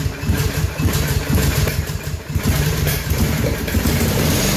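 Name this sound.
lawn mower engine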